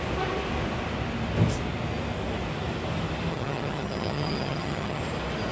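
City street background: a steady rumble of traffic, with a single sharp knock about one and a half seconds in.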